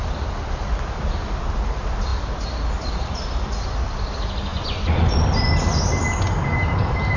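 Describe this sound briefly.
Woodland ambience: songbirds singing short chirping phrases over a steady low background noise.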